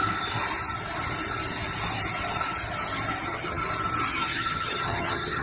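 Large sawmill bandsaw ripping a medang log lengthwise: a steady, loud, high hiss of the blade cutting through the wood, with a faint steady whine running under it.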